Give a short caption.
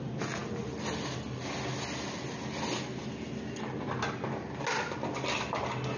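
Steady fan hum under light clinks, taps and rustles of small brass puja vessels and items being handled on a tiled floor.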